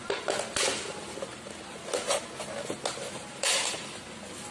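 A cardboard sheet and a clear plastic bottle being handled on a wooden table: scattered sharp crackles and taps as the cardboard is wrapped around the bottle, the loudest cluster about half a second in.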